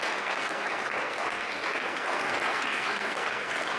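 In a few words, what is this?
applause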